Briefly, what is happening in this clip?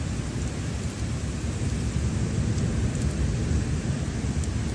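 Heavy rain pouring down in a torrential storm, a dense, steady hiss.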